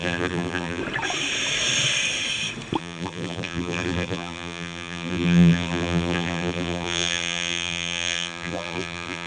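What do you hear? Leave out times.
Scuba diver breathing through a regulator underwater.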